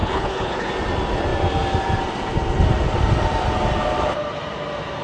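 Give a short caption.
Ansaldo Breda M32 articulated tram running along street track: a low rumble of wheels on rail with a faint steady whine, amid city traffic.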